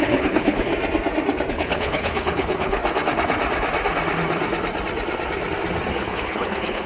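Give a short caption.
Helicopter running continuously.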